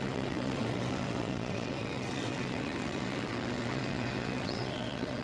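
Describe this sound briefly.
Abstract noise-rock recording from a 1983 cassette: a dense, steady wash of noise over a low drone, with a few faint, brief high tones.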